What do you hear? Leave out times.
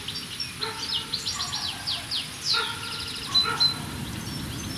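Birds chirping and trilling over a low hiss.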